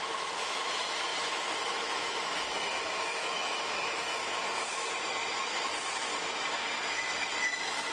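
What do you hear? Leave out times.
Washington Metro subway train pulling into an underground station.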